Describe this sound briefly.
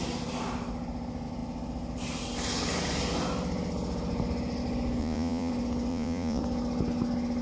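A steady engine or motor hum holds one even pitch throughout.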